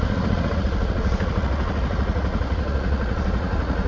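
Motorcycle engine running steadily at low revs, an even, fast low pulsing, as the bike rolls slowly.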